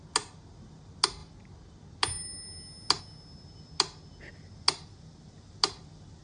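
Steady clock-like ticking, about one sharp tick a second, with a single short bell-like ding about two seconds in.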